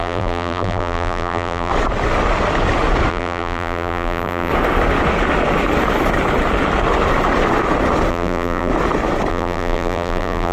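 Steady wind rush over the microphone with a deep rumble from an electric scooter riding along, with no motor whine standing out.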